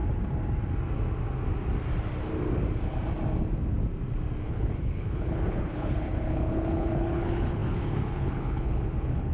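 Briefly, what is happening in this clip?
KTM 1290 Super Duke R's V-twin engine running under way, its pitch rising and falling with the throttle, with a few brief breaks in the note.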